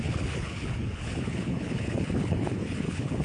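Loud wind buffeting the microphone over the rushing splash of a sailboat's bow wave along the hull as it sails.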